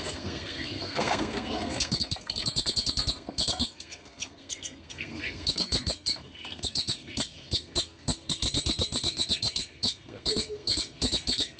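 Caged songbird fluttering its wings in rapid flurries that rattle against the cage, with runs of short high chirps. The flurries start about two seconds in, ease off for a moment around four seconds, and then start again.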